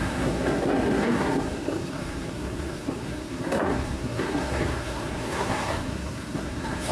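Movement sounds of a karate kata being performed: four short noisy swishes a second or two apart, the sharpest about four seconds in, as the karate uniform, feet and breath move with each technique.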